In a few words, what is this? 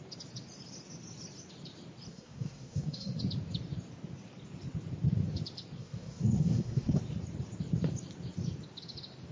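digging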